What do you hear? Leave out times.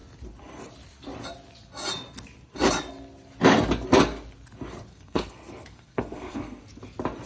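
Metal parts of a John Deere Gator CVT drive clutch knocking and clinking as the clutch is taken apart by hand. The knocks are irregular.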